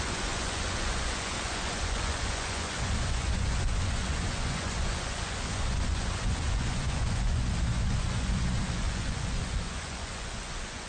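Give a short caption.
Thunderstorm: long, deep rolls of thunder over a steady hiss of rain.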